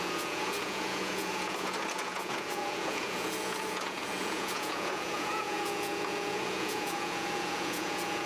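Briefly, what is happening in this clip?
Caterpillar tracked excavator's diesel engine and hydraulics running steadily under load while it digs soil and swings to dump it into a tipper truck, with a humming tone that steps up and down in pitch. Scattered knocks and clatter of soil and stones falling into the truck's steel bed.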